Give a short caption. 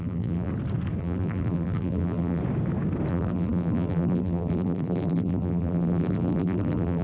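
Wind buffeting the microphone of a helmet-mounted camera on a fast downhill mountain bike run, mixed with frequent clicks and knocks of the bike and tyres over loose rock and gravel.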